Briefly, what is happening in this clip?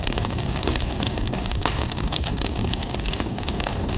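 Small wood fire crackling under a clay pot, with eggplants roasting in its flames.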